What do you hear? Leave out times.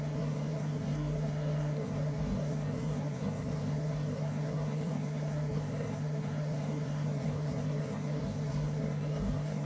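Steady, low electrical mains hum with a buzzy edge and no speech.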